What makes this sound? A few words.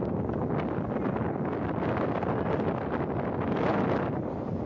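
wind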